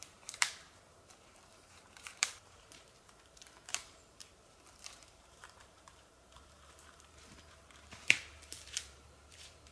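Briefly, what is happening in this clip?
Dry twigs and dead branches snapping by hand: about a dozen faint, sharp cracks at irregular spacing.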